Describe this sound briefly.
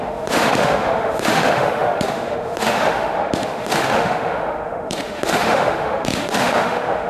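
Mad Ox 'Monkey Wrench' 200-gram firework cake firing its run of shots.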